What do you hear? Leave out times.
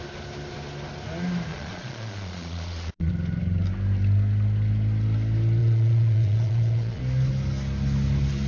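Small fishing boat's engine running under way, a steady note over the hiss of wind and water.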